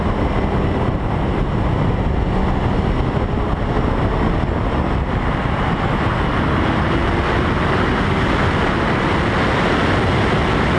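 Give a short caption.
Wind rushing over a helmet camera's microphone at track speed, largely covering a Honda CBR1000RR's inline-four engine. The engine note is heard faintly under the wind, its pitch rising and falling with throttle and gear changes.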